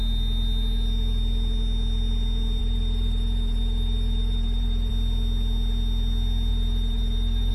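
Mazda MX-5 Miata's 1.6-litre four-cylinder engine idling steadily while still warming up from a cold start, heard from inside the cabin.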